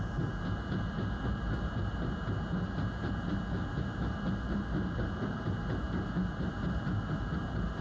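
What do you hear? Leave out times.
R32 subway train running along the track, heard from inside the front car: a steady noise of wheels on rail, with a thin high tone held throughout.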